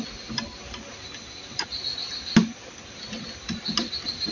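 Small screwdriver tightening a wire into a PCB screw terminal block: faint, irregular clicks and ticks as the tip turns the terminal screw, with one sharper click about two and a half seconds in.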